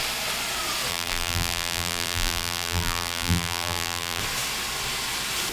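Mixed kale, chard and leek greens sizzling steadily in a very hot pan of olive oil, the water clinging to the freshly washed leaves hissing as they wilt. A few low knocks sound about one and a half and two and a half seconds in.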